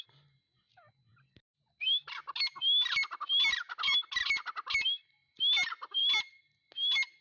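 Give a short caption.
Grey francolins calling: a long run of loud, harsh, rapidly repeated notes.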